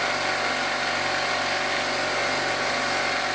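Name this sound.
air compressor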